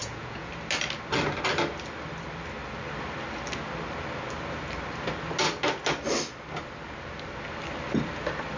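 Kitchen scissors snipping at braised pork and kimchi in a steel pan: two clusters of sharp clicks, about half a second in and again past the middle, with a single knock near the end.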